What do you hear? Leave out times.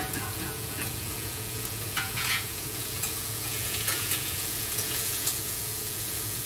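Mixed seafood (mussels, squid rings and prawns) sizzling in hot olive oil in a stainless steel saucepan.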